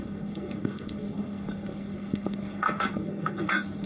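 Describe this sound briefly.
Metal spatula tapping and scraping in a metal karahi as boiling slices are stirred.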